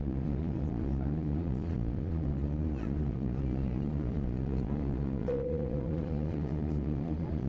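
Airbus A321 cabin noise on the descent to land: a steady, loud, low rush of airflow and engine noise. A single short tone sounds about five and a half seconds in and fades away.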